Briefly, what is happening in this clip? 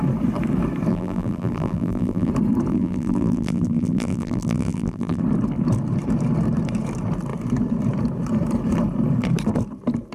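Mountain bike riding a dirt trail: a steady rumble of knobby tyres and wind on the microphone, with frequent sharp clicks and rattles as the bike goes over bumps.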